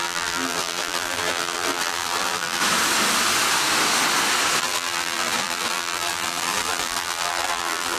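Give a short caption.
Akron severe-duty water monitor jetting a strong stream of water onto the mud-caked tracks of a crawler machine: a loud, steady hiss of spray and splashing water.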